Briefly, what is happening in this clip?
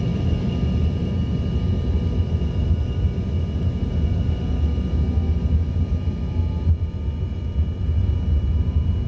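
Cabin noise of an Embraer E145 regional jet with its rear-mounted Rolls-Royce AE3007 turbofans running: a loud, steady deep rumble with several thin steady whine tones above it.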